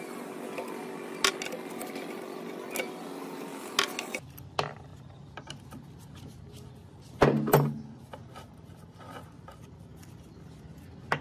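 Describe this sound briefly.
Hand tools working on a rusty cast-iron gearbox: scattered metal clicks, taps and knocks as a socket wrench undoes bearing-cap bolts and a flat bar pries at the caps.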